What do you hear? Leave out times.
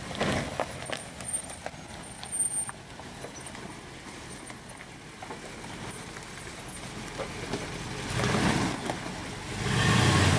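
Dodge Ram 2500 pickup crawling over a rocky trail.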